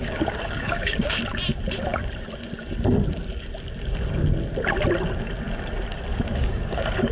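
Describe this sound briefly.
Spinner dolphins whistling underwater.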